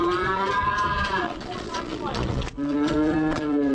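Cattle mooing: two long, drawn-out moos, the second starting a little past halfway through and ending with a slight drop in pitch.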